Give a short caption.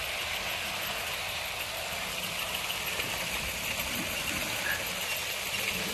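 OO gauge Bachmann GWR Manor model trains running on garden track: a steady whirr of the locomotives' motors and wheels rolling on the rails.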